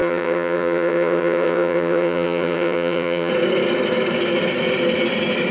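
Electric kettle heating water on a DC supply: a steady rushing hiss, with a higher hissing band joining about one and a half seconds in as the water heats toward the boil.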